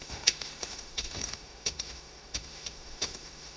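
A hole being dug by hand in dry, gravelly dirt: irregular scrapes and clicks of grit and small stones, about three a second.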